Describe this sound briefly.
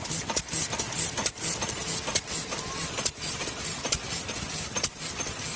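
Yoshida Y-type 2-horsepower kerosene stationary engine running.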